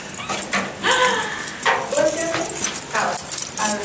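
Voices talking briefly in a room, with a rapid run of sharp clicks and knocks about three seconds in.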